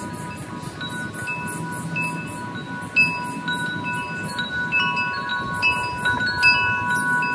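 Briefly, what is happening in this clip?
Metal wind chimes ringing steadily, several notes overlapping and fading in and out as the wind moves them. Short high chirps from birds repeat over them.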